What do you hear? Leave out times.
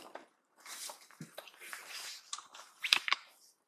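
Footsteps crunching and rustling through dry leaves and debris.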